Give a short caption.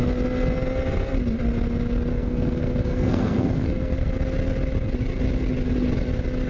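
Kawasaki ZX-6R's inline-four engine running at freeway cruising speed, its steady note climbing slowly.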